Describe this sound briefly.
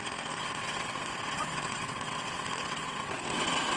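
Walk-behind concrete saw.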